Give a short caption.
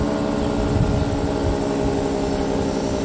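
Federal Signal 3T22A three-tone outdoor warning siren winding down.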